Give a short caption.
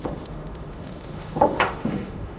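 Scattered knocks, scrapes and creaks of a man climbing down a ship's rope ladder with wooden rungs, with a few louder knocks, over a faint steady low hum.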